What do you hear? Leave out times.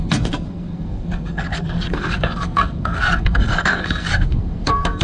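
Scraping and clinking of hard gear being handled, with a few sharp clicks, over a steady low rumble.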